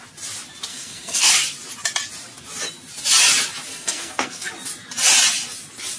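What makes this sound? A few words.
scraping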